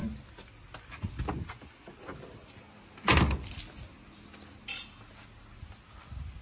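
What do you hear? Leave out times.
Scattered knocks, clicks and clunks as someone climbs down out of a truck cab.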